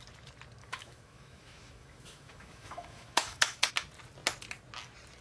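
Hands handling a small plastic bottle and its cap: after a quiet stretch, a quick run of sharp plastic clicks and taps starts about three seconds in and lasts a second or so.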